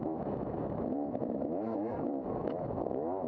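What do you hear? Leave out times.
250-class dirt bike engine ridden hard off-road, its revs swinging up and down constantly with the throttle. A few sharp clicks and knocks cut through.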